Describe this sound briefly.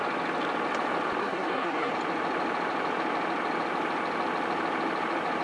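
Farm tractor engine idling steadily, heard from inside the cab.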